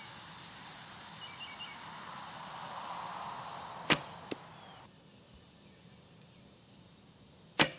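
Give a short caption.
Four shots from a wooden longbow. Each is a sharp string snap on release.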